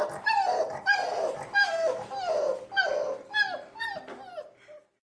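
Yellow Labrador retriever puppy shut in a crate, crying: a run of short yelping cries, each falling in pitch, about two a second. They grow fainter and stop about four and a half seconds in.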